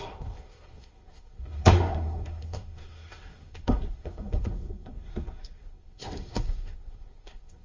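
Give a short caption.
Irregular knocks, clunks and rustling as a washing-machine hose fitting is handled and threaded onto the water supply valve behind the machine and snugged up.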